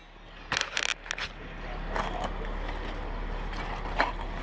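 Scrapes and sharp knocks of gear against rough concrete and loose rock rubble: a cluster about a second in, then single knocks near 2 and 4 seconds. A steady low hum runs underneath.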